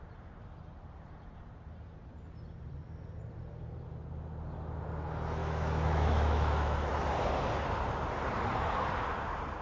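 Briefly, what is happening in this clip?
Highway traffic with vehicles passing one after another. Each pass is a slow rise and fall of tyre and engine rush, about five in all.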